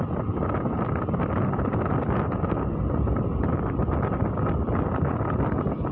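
Wind buffeting the microphone over the steady running of a Honda scooter and its tyres on a rough road, ridden at low speed.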